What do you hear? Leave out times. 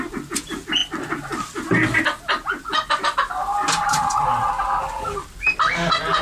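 Chickens clucking in quick runs of short calls.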